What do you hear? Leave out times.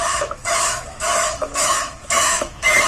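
Cow being milked by hand.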